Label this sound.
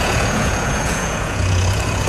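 diesel engine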